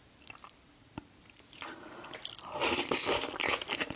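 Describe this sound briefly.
Close-miked eating sounds: steady biting and chewing with wet mouth sounds as grilled pineapple and sauce-soaked seafood boil are eaten.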